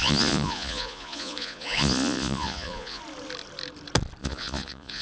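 A Parkzone Sport Cub's electric motor revving up and back down in short throttle blips: a few rising-and-falling whines about half a second each, with slower falling whines as it spins down. About four seconds in there is a sharp knock, followed by a few lighter clicks.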